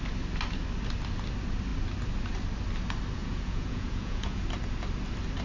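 Computer keyboard keys clicking at an uneven pace as a name and then a phone number are typed, over a steady low hum.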